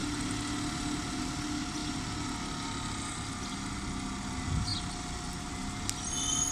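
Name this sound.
bus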